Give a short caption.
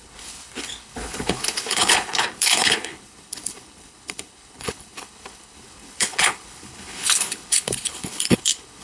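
Scattered metallic clicks, taps and small knocks from a Shimano Calcutta Conquest 400 baitcasting reel being handled and reassembled.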